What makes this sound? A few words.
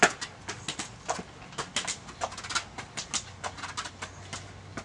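crutches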